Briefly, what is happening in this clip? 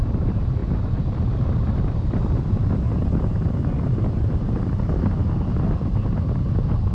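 Wind rushing steadily over a wing-mounted camera microphone on a tandem hang glider in flight, heard as a heavy, even low rumble.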